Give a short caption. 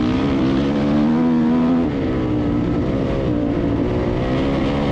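Motor vehicle engine running continuously, its pitch rising and falling several times as the revs change, over a constant rush of noise.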